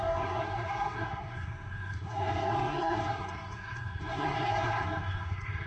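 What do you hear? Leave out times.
Air horn of an approaching BNSF diesel freight locomotive sounding a series of about six long blasts separated by short breaks, the last one held, growing steadily louder as the train nears.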